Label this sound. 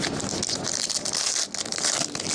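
card pack wrapper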